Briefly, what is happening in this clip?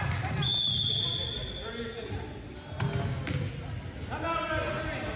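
Basketball bouncing on a hardwood gym floor among echoing players' and spectators' voices.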